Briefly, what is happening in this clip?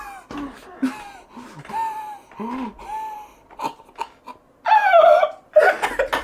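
A man laughing hard.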